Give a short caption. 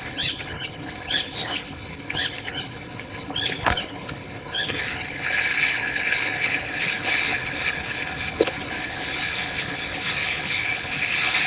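Steady high-pitched insect buzz.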